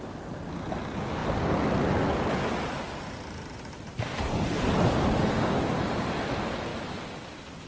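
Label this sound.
ocean waves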